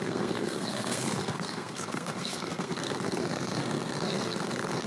Pilot case on cobblestones, birdsong, Wolfgang Windgassen-way, Pilotenkoffer auf Kopfsteinplaster, Vogelgezwitscher, Wolfgang-Windgassen-Weg, Stuttgart
Stuttgart, Germany, June 2012